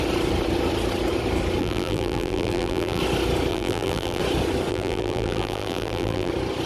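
A vehicle running steadily: a low motor hum with road and wind noise.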